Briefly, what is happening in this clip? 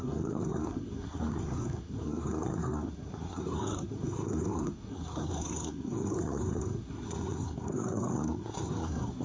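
Domestic cat purring steadily, the purr swelling and easing in an even rhythm with each breath in and out.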